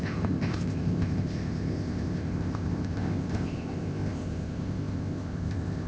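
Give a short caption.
Steady low hum of running chiller plant machinery, several steady tones held under a faint hiss.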